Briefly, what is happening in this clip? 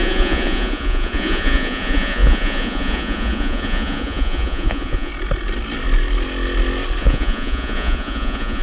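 Dirt bike engine running at low trail speed, its pitch rising and falling as the throttle is worked over a rough forest trail. Low rumble throughout and a few sharp knocks from the bike going over rocks and roots.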